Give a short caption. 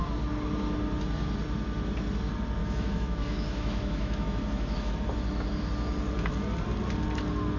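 Diesel engine of a compact earthmoving machine running steadily under work, with a few brief whines that glide up and down and a few sharp clicks.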